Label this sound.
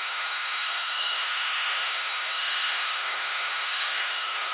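drill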